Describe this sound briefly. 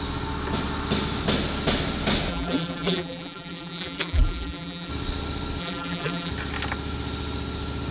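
Rivet squeezer setting rivets in an aircraft wingtip rib.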